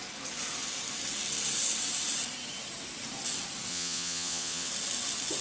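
RC aerosol lubricant hissing from its straw nozzle in two long sprays of about two seconds each, soaking a stiff, rusted laptop hinge to soften it.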